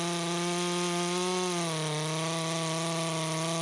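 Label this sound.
chainsaw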